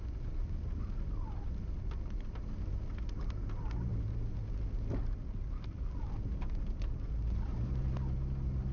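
Vehicle driving on a wet dirt road, heard inside the cab: a steady low rumble of engine and tyres, with scattered sharp clicks and knocks from the road surface. The engine note strengthens about seven and a half seconds in.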